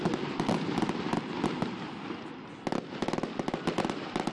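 Fireworks crackling in two dense runs of rapid, sharp pops. The first starts just before and fades about two seconds in; the second starts about three seconds in.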